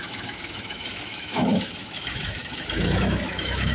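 Tractor diesel engine idling, its low hum getting louder about three seconds in, with a short louder noise about one and a half seconds in.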